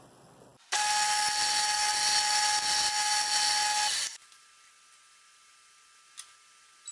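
Belt sander grinding the big end of a connecting rod to take off a little weight for balancing: a loud grinding rush with a steady whine, starting abruptly about half a second in and stopping about three and a half seconds later. A couple of light clicks follow near the end.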